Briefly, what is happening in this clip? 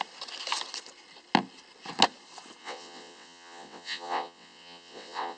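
A corgi scrabbling after an ice cube lost under a couch: scattered clicks and scrapes on a hardwood floor.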